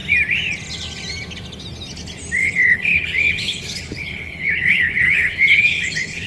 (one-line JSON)
{"title": "Plasy, Czech Republic - early morning ambience of mid-June on Lesni street", "date": "2013-06-14 05:15:00", "latitude": "49.93", "longitude": "13.37", "altitude": "372", "timezone": "Europe/Prague"}